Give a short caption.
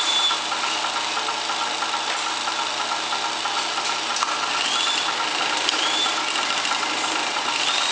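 Nick-O Sew NKS-1342-7 single-needle walking-foot cylinder-arm industrial sewing machine stitching through a fabric tube.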